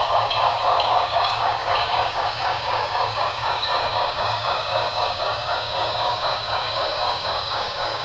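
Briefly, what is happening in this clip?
HO scale model train running along the layout track: a steady whirring with fast, even clicking of the wheels over the rails.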